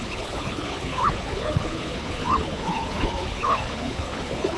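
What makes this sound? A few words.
duckling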